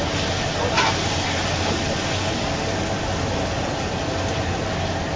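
Batter-coated fish deep-frying in a large karahi of hot oil: a steady sizzle over a low hum, with one short clink about half a second in.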